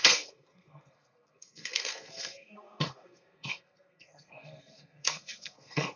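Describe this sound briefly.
A trading card pack being cut open and its cards slid out: a string of short rustles, scrapes and crinkles of wrapper and card.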